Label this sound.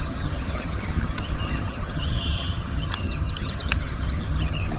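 outdoor ambience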